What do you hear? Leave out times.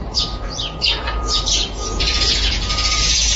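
Small wild songbirds chirping: many short, quick high calls, several birds overlapping, with a thin note repeated at an even pace underneath.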